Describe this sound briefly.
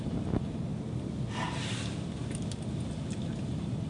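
Steady low hum in the background, with scattered small plastic clicks and knocks as MPO fiber connectors are handled and pushed into the ports of a fiber chassis blade.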